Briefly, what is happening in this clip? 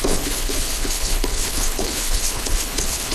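Stylus writing on a tablet screen: faint, irregular scratching strokes and light taps as words are handwritten.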